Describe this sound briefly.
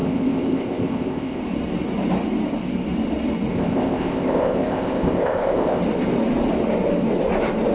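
KA Serayu passenger train running along the line, a steady loud rumble of wheels on the rails with a few sharper clacks scattered through it.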